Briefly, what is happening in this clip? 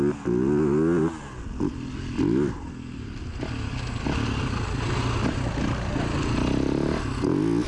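Husaberg FE 450 single-cylinder four-stroke dirt bike engine under way, its revs climbing in a series of pulls and dropping briefly between them as the throttle is shut and gears change.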